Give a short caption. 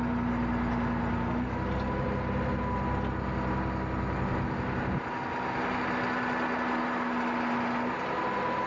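Big John 65-inch tree spade truck running with its hydraulics worked from the control levers. The engine and pump tones shift several times as the valves are moved.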